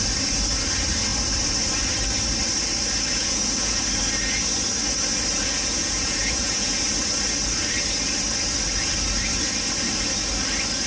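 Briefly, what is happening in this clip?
Cicadas singing in a steady, high-pitched chorus.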